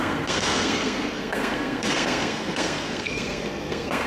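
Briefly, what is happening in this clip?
Badminton rally.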